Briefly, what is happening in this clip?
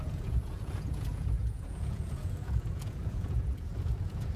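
Cabin noise of a vehicle driving on a rough dirt track: a steady low rumble of engine and tyres, broken by frequent knocks from the bumps.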